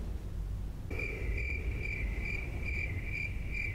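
A cricket chirping in an even rhythm of about two chirps a second. It starts suddenly about a second in, after near silence.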